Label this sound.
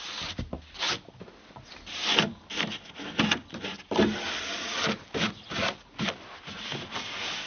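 debris handling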